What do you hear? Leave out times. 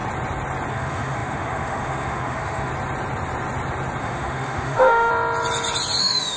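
KiHa 261 series diesel multiple unit idling.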